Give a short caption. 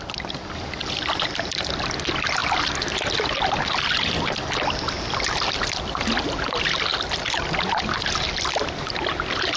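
Kayak paddle strokes: the blades dip and splash.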